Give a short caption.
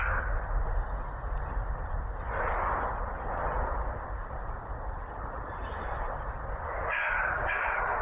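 A crow cawing.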